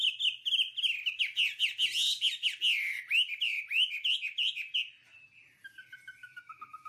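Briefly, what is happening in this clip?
Chinese hwamei (Garrulax canorus) singing: long, loud runs of rapid, varied whistled notes.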